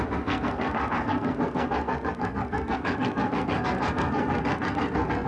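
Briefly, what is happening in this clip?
Steam locomotive working hard at speed, its exhaust beats coming in a quick, even rhythm and growing louder as it approaches and draws near.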